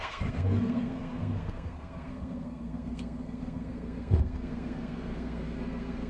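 A car engine is started and catches within about a second. It swells briefly as it fires, then settles into a steady idle. There is a single thump about four seconds in.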